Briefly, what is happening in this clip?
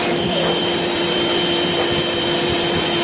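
Handheld blow dryer running steadily on a wet dog's coat: an even rush of air with a constant hum and a high whine.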